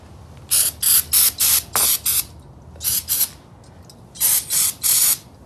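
Aerosol can of Gumout carb and choke cleaner sprayed onto brake rotors in short hissing squirts, about nine in three quick clusters.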